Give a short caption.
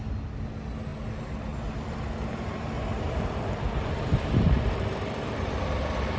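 Diesel engine of a Freightliner Cascadia day-cab tractor running as the truck drives slowly toward the listener, a steady low rumble growing slowly louder.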